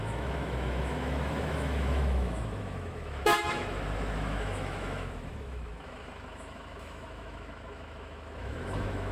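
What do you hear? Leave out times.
Tata 407 minibus's diesel engine running as the bus pulls away.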